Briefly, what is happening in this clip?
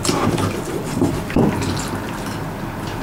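Small boning knife cutting the head off a bream on a wooden cutting board.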